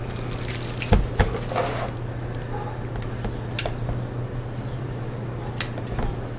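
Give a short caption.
Plastic deco mesh rustling and crinkling as it is unrolled and smoothed flat by hand.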